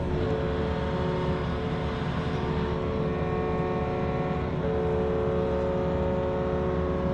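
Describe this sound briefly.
Mini excavator's diesel engine running steadily under working load, with whining tones that come and go as the hydraulics work.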